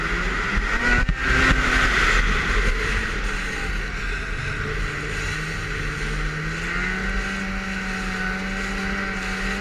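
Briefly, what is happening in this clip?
Snowmobile engine running under throttle while riding, its pitch climbing and easing off again several times as the machine speeds up and slows. A steady high whine runs above it, with wind rumble on the microphone underneath.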